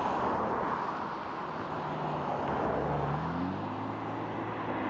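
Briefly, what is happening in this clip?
Boeing 737 MAX's CFM LEAP-1B turbofan engines running loud and steady as the jet passes low with its gear down and climbs away. The jet rush wavers with sweeping, phasing tones as it goes by.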